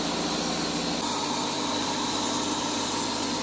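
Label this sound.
car engine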